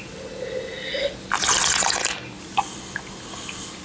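A quiet sip of red wine from a glass, drawn in with a short slurp about one and a half seconds in, followed by soft breathing as it is tasted.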